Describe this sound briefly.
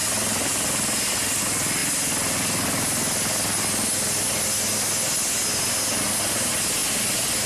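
HAL Light Combat Helicopter running on the ground with its rotors turning: a loud, steady mix of rotor noise and a high turbine whine from its twin Shakti turboshaft engines.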